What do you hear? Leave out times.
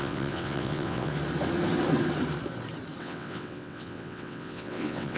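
Land Rover Defender engine pulling at low speed through deep muddy ruts, heard from inside the cab.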